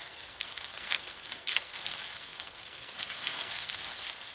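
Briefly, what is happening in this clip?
Dry fallen leaves crunching underfoot and dead sticks cracking and snapping as branches are gathered for firewood.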